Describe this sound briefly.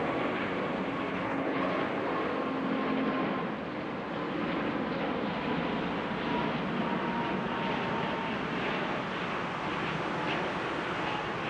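Airbus A380's four Rolls-Royce Trent 900 jet engines at takeoff power as it climbs out: a steady jet roar with a faint whine slowly falling in pitch.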